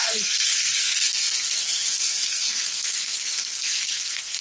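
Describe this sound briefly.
Steady high hiss of tropical forest insects, with a few faint clicks and a few faint low grunts from a snared wild pig.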